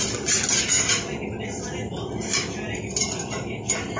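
A small stainless-steel bowl clinking and scraping on a stone floor as kittens nose and lick at it. There is a quick run of rattles in the first second or so, and a few more later.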